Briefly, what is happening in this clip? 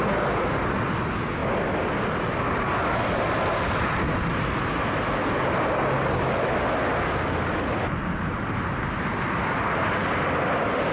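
Steady noise of heavy motorway traffic: trucks and cars passing close by, with tyre and engine noise and a few vehicles' pitch sliding down as they go past.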